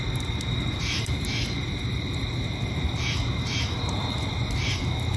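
Night insects, crickets, trilling in a steady high chorus, with a louder double chirp repeating every second or two. Under it, a wood campfire burns with a low rumble and a few sparse crackles.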